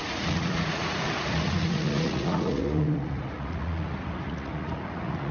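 Istobal M1 rollover car wash at work: rotating brushes scrubbing a car under hissing water spray, with the hum of the brush and gantry motors underneath. The spray's hiss cuts off suddenly about two and a half seconds in, leaving the wavering motor hum and brush swish.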